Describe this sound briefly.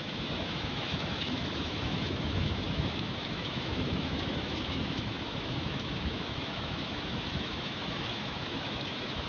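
Heavy thunderstorm rain pouring steadily, with low rumbles of thunder now and then.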